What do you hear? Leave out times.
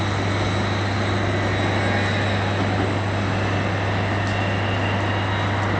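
A train running on the line at the station.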